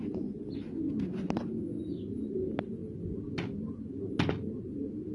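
A flock of domestic pigeons cooing over one another in a continuous low chorus, with a few sharp clicks scattered through it, the loudest a little before four and a half seconds in.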